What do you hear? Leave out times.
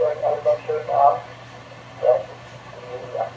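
A voice talking over an amateur radio transceiver's speaker, thin-sounding with little bass or treble, in short broken phrases. A steady low hum runs underneath.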